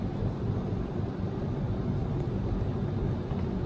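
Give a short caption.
Steady low background hum and hiss.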